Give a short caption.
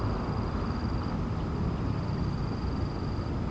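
Steady outdoor background.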